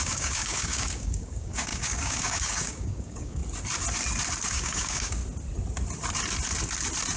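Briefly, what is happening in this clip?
Gravel and dirt shaken and rubbed by hand in a gold-prospecting sieve with 8 mm holes over a plastic bucket.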